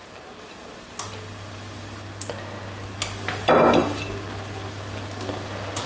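Light clicks and one louder clink about three and a half seconds in as slices of ham are laid by hand onto an omelette in a nonstick frying pan. A low steady hum starts with a click about half a second in and stops about five and a half seconds in.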